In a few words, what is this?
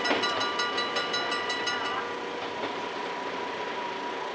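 crossing bell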